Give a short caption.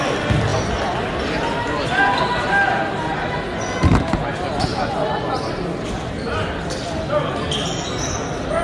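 Basketball game sound in a large gym: a basketball bouncing on the hardwood court amid constant crowd chatter, with the room's echo.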